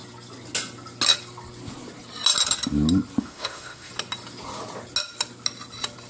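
A metal soup spoon and chopsticks clinking and scraping against a ceramic soup bowl. There are a handful of sharp clinks, the loudest about two and four and a half seconds in, with quieter scrapes between.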